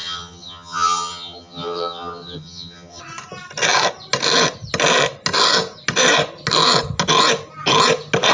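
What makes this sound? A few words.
file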